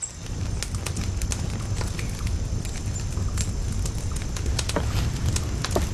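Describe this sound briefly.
Wood campfire crackling and popping over a low rush of flame.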